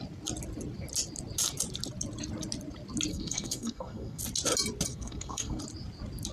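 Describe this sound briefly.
Close-up chewing and mouth sounds of a person eating rice and fish head by hand, with many short sharp clicks and smacks scattered throughout. Fingers mix and scoop rice on a metal plate, over a low steady background hum.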